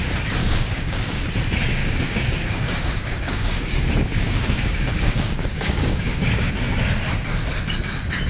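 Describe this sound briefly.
Freight train wagons rolling past close by, wheels clattering over the rail joints in a steady, loud rumble.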